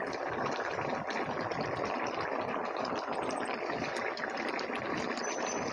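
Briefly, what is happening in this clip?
Pointed-gourd and prawn curry (potol chingri) boiling hard in a metal kadai, a dense steady bubbling.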